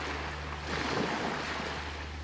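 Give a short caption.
Small sea waves breaking and washing up the sand at the water's edge.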